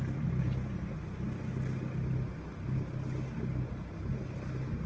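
Engine of a small fishing boat running steadily at low speed as the boat motors out of the harbour, a low throb that swells and fades slightly.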